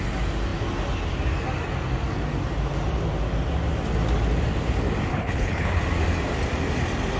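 City street traffic: a steady rumble of passing vehicles, slightly louder about halfway through.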